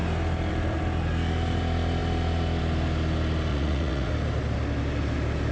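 Grizzly 200cc ATV engine running steadily, an even engine note with no let-up.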